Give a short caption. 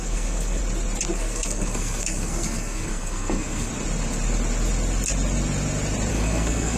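Car interior noise while driving: a steady low rumble of engine and tyres on the road, the engine note shifting up and down, with a few light clicks scattered through it.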